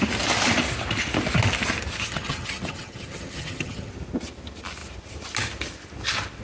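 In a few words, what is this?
puppies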